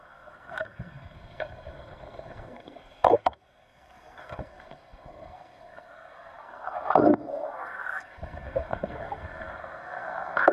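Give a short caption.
Underwater wet stick-welding arc, fixing a sacrificial anode to a marina structure. After a few scattered knocks.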